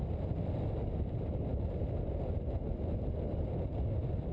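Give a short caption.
Steady rushing wind from the airflow over a hang glider in flight, buffeting the wing-mounted camera's microphone.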